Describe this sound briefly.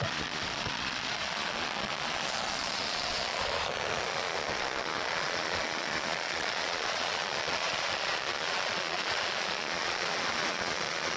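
White water rushing over a rocky stepped waterfall, heard from right in the flow: a loud, steady rush with no breaks.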